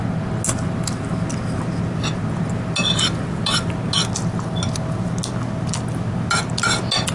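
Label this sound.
spoon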